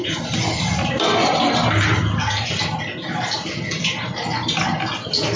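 A single sharp clank of steel kitchenware about half a second in, then the soft rustle and light clicking of chopped onion and vegetables being mixed by hand in a steel bowl.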